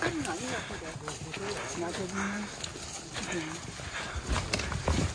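Footsteps shuffling and crunching through dry fallen leaves on a forest trail, with light taps of trekking poles, and a few heavier low thumps about four and a half seconds in.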